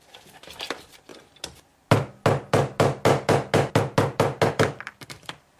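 A few light scattered taps, then a fast, even run of about fourteen sharp knocks, roughly five a second, tailing off into a few softer ones.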